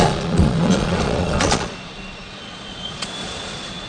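Automatic elevator car doors opening at a landing, starting suddenly and running for a little under two seconds before stopping with a clunk. A quieter mechanical hum follows.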